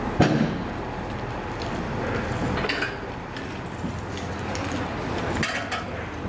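Scattered metallic clinks and knocks, a handful of sharp ones spread over several seconds, over steady background noise.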